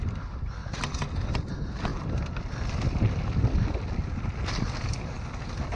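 Wind buffeting the microphone and mountain bike tyres rolling fast over a dirt singletrack, a steady rushing rumble. Sharp clicks and knocks from the bike jolting over bumps break through it several times.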